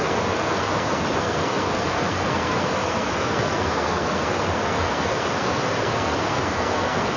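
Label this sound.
river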